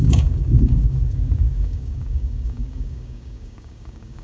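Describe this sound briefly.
Low road and drivetrain rumble inside the cab of a Chevrolet Avalanche pickup, dying away as the truck slows to a stop.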